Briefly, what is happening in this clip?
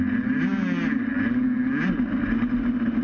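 Racing vehicle travelling along a road at steady speed, heard on board.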